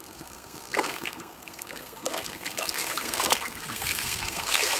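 Water splashing and sloshing as a landing net is dipped and swept through shallow river water, starting about a second in and getting louder.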